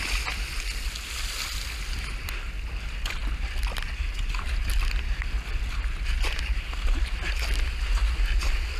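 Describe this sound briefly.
Wind buffeting an action camera's microphone in a steady low rumble, over the hiss and splash of choppy seawater rushing past a surfski's hull as it is paddled downwind.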